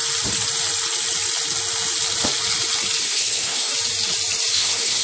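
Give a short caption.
Floured pieces of river fish sizzling steadily in hot oil in a cast-iron skillet, frying to a golden crust. A faint steady hum runs underneath.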